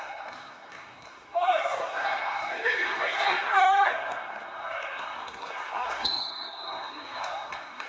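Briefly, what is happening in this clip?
Basketball game in a gym: voices of players and spectators calling out, with a ball bouncing on the court floor.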